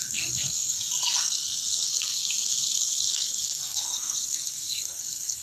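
Meat sizzling on a hot grill pan: a steady high hiss with scattered small crackles.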